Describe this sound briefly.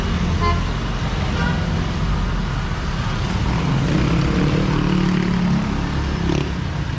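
Busy city street traffic: jeepneys, motorcycles and cars passing, with diesel engines running in a steady drone.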